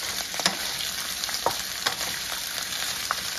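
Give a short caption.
Sliced carrots, onion and celery sizzling in hot oil in a nonstick frying pan over high heat, stirred with a wooden spatula.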